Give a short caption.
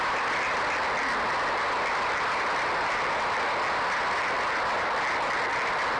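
An audience applauding, loud and steady.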